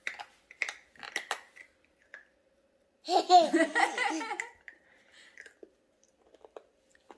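A burst of giggling laughter lasting about a second and a half, a little before the middle, after a few short clicks and mouth smacks.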